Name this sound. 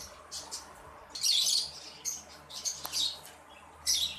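parrot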